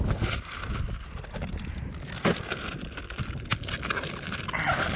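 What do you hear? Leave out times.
A plastic bag of ice being torn open and poured into a cooler over a fish: crinkling plastic and rattling, crunching ice.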